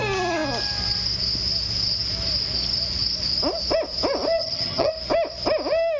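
Owl hooting: a short phrase ending in a falling hoot at the start, then after a pause a quicker run of short hoots that ends in a long falling hoot. A steady high-pitched buzz runs underneath.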